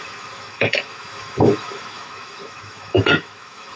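Cookware clinks and knocks from a wooden spoon and the lid of an enamelled cast-iron braiser. There is a double clink about a second in, a duller knock shortly after, and a last bright clink near the end as the lid goes on the pan.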